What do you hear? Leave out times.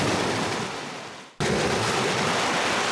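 Waves washing up a sandy shore, surging and drawing back in slow swells.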